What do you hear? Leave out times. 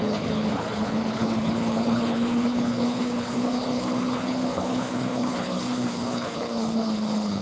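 Diesel 4x4 pickup truck from the 2.5-inch turbo diesel class pulling a sled at full throttle, its engine holding a steady high-revving note that sags briefly.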